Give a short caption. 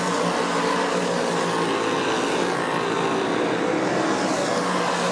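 Dirt modified race car engines running hard as the cars race around the oval, the engine pitch rising and falling as they pass and come through the turns.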